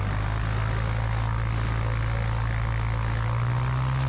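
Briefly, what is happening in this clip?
Light aircraft's propeller engine idling while standing, a steady low drone.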